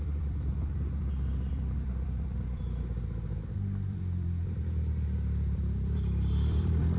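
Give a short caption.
Motorcycle engine through a raw, open exhaust, heard from the rider's seat while riding: the engine note climbs as it accelerates and drops back as the throttle eases and gears change, several times over.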